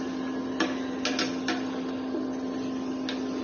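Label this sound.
cookware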